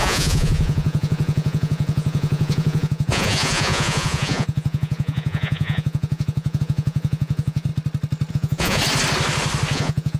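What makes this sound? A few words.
engine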